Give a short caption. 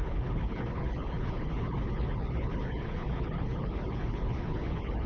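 Interior running noise of an MTR Tuen Ma line IKK-Train at steady speed: a continuous low rumble of wheels and track with a faint steady whine.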